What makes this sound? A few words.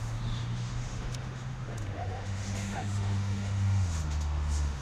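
scooter wheels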